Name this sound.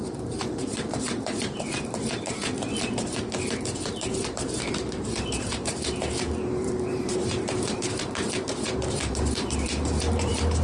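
playing cards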